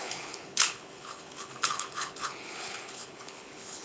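Handling noise from a Zoom H2 handheld recorder's plastic body and foam windscreen as the windscreen is pushed over its microphones: a sharp click about a second in, then a few more clicks and rubbing.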